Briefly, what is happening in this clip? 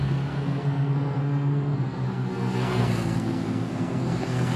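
Race car engines going past at low speed under a safety car, a continuous low engine note whose pitch shifts up and down.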